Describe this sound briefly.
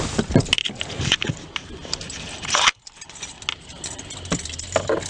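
Keys jangling and gear clattering in short, irregular rattles and clicks.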